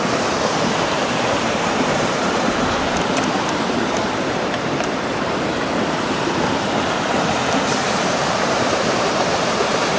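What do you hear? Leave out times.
Mountain river rushing over a rocky bed in a gorge: a steady, even rush of water.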